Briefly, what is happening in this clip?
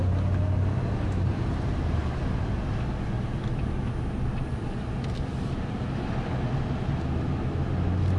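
Steady engine hum and road noise inside a moving car's cabin.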